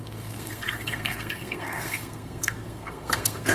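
Water dripping and trickling as a handful of soaked, steamed finger millet (ragi) noodles is squeezed out by hand over a steel strainer, with a few sharper drips near the end.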